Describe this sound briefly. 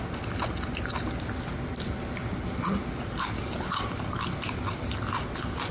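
A person chewing a mouthful of food.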